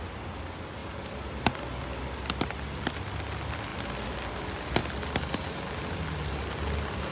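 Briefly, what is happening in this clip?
Steady rain, with sharp taps of single drops close by at irregular intervals.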